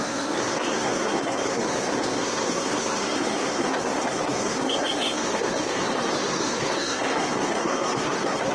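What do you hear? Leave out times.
Auto-rickshaw running at speed on an open road: a steady mix of engine and wind noise from inside the open cab.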